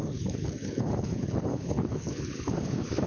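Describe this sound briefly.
Wind buffeting the microphone of a moving rider, with road and traffic noise.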